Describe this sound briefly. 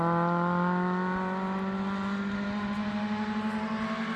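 Hill-climb race cars, production hatchbacks such as a Renault Clio and a Peugeot 206, accelerating hard out of a hairpin one after another. Each engine note climbs through the revs and drops back at every upshift. Between cars there are stretches of tyre squeal as the next car brakes and turns in.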